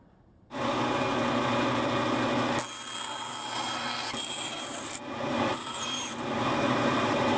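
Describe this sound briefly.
Table saw running and cutting spline slots through the corners of a mitered black walnut frame in a spline jig, a steady machine sound.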